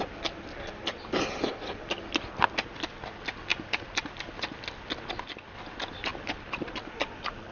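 Close-up chewing and lip-smacking of curry and rice: a quick, irregular run of wet mouth clicks, several a second.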